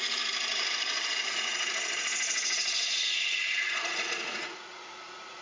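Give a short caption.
A negative-rake carbide scraper cutting the inside of a spinning epoxy resin and hardwood bowl blank on a lathe: a loud, steady scraping rasp as the bowl is hollowed out.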